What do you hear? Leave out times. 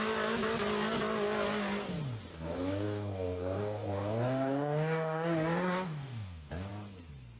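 Small off-road 4x4's engine revving up and down several times under load as it climbs.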